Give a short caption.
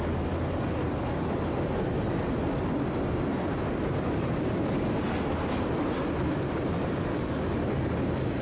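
Freight train of tank cars rolling over a steel trestle bridge: steady wheel-on-rail noise from the passing cars.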